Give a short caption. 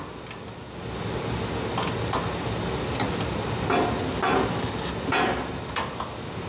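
Socket wrench on a long extension tightening the rear wheel bearing hub bolts: scattered sharp metallic clicks and clacks at irregular intervals.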